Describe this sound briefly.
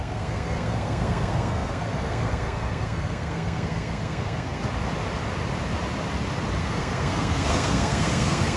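Ocean surf breaking along the shore: a continuous wash of whitewater.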